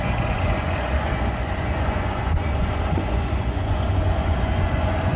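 Electric front slide-out of a Jasmine OES FUQI-F5S off-road caravan running as it draws in: a steady mechanical hum and low rumble, with a few knocks, the loudest about two and a half seconds in.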